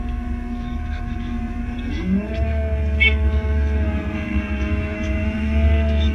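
Caterpillar M320F wheeled excavator's diesel engine heard from inside the cab, running steadily with a deep rumble. About one and a half seconds in, its pitch rises and then holds higher as the machine is worked.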